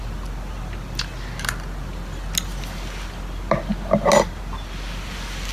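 Metal spoon clinking against a white ceramic coffee mug: a few faint clicks, then a quick run of louder clinks about three and a half seconds in.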